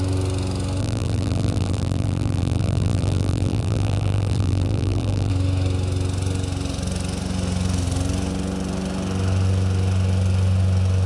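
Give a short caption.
Toro Recycler 22-inch 150cc gas self-propelled lawn mower, its small single-cylinder four-stroke engine running steadily.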